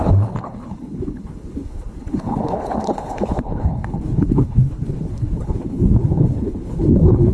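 Underwater sound through an action camera's housing: muffled water rush and bubbling with scattered sharp clicks. It swells louder near the end as the camera rises through a burst of bubbles toward the surface.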